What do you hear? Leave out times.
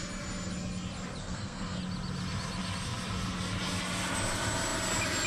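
Electric ducted fan of a Freewing Intruder RC jet (AvantiS v2 fan unit) whining in flight, its pitch slowly rising and falling as the plane circles.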